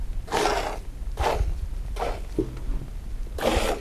Milking the goat by hand in village